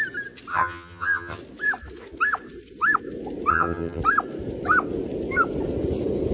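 Excited dog yipping as it sets off on a run on the leash: about ten short, high yips in a steady rhythm, roughly one every half second, each rising and dropping in pitch, stopping near the end. Under them a low rushing noise builds from about halfway through.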